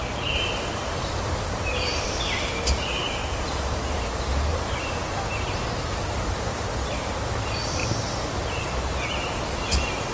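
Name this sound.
bird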